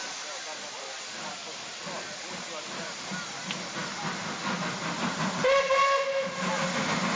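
Steam locomotives hissing steam as they move off, growing louder. A steam whistle sounds one steady blast for about a second near the end.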